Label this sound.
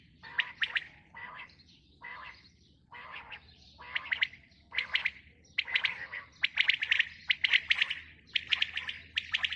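quail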